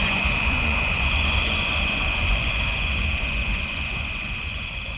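Night-time chorus of small animals calling at the pond's edge: a steady, high-pitched trill over a low rumble, fading a little toward the end.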